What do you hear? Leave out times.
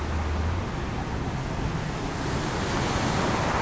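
Small waves washing up onto a sandy beach and draining back.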